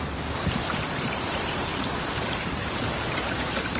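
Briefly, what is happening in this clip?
A heap of freshly caught tilapia flapping and slapping against each other in a wet cast net on mud, with water dripping and trickling from the net.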